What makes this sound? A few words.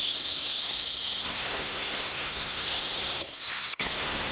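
angle grinder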